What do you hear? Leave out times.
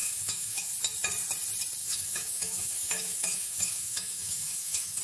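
Chopped onion and vegetables sizzling in hot oil in a stainless steel kadai while being stirred, the spoon scraping and clicking repeatedly against the metal pan over a steady frying hiss.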